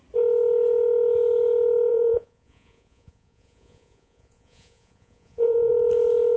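Telephone ringback tone through a cordless phone's speakerphone: two steady rings of about two seconds each, a few seconds apart, while an outgoing call waits to be answered.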